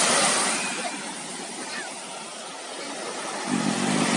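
Ocean surf washing onto the beach, swelling near the start, easing off, then swelling again near the end.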